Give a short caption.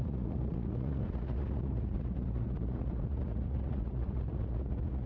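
Loud, steady rush of freefall wind buffeting a skydiver's camera microphone.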